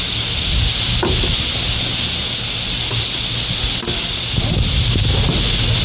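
A few sharp clicks and taps from handling a hinged, glass-lidded display case as its lid is closed, the loudest about three and a half seconds in. Low, irregular handling rumble follows near the end.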